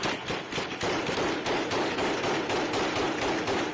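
Heavy automatic gunfire from several guns in a street gunfight, many shots a second with no break.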